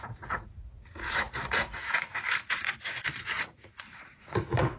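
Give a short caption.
Sheets of paper rustling and rubbing as they are handled and slid over a wooden board, in two spells of crackling with a quiet pause between.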